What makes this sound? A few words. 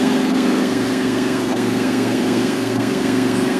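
engine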